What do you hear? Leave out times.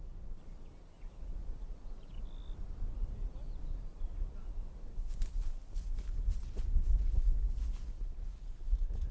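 Wind buffeting the microphone with a low, gusting rumble.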